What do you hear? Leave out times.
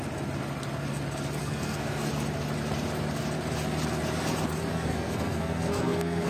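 Vehicle engine running steadily as the vehicle drives, a low drone with road noise over it.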